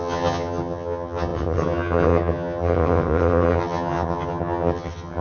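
Audi RS7's twin-turbo V8 and road noise heard inside the cabin while driving; the engine note comes up about one and a half seconds in and eases off again a couple of seconds later.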